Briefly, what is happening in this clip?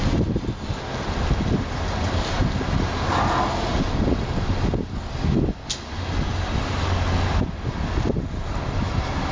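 CSX double-stack container freight train rolling past: steady rolling noise of steel wheels on rail, with an occasional sharp knock from the cars.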